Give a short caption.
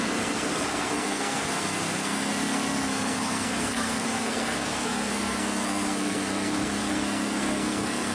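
Lamborghini Huracán LP 610-4's V10 engine idling steadily, with an even hiss over it.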